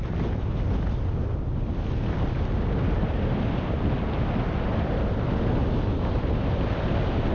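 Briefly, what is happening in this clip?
Wind buffeting the action camera's microphone as the skier moves downhill, with skis hissing and scraping over packed, groomed snow through turns.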